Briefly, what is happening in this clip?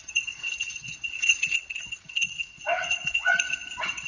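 A hunting dog's collar bell jingling continuously as the beagle works through the brush.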